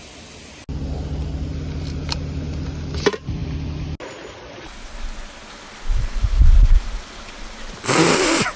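Narrowboat's diesel engine running steadily at low revs, with a sharp click about three seconds in. After a cut, loud low rumbles about six and a half seconds in and a short rush of noise near the end.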